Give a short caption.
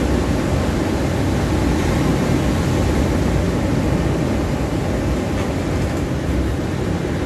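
Ocean surf breaking along a sandy beach: a steady, deep rush of many overlapping waves, with no single crash standing out.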